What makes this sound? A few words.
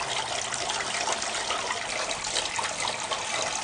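fountain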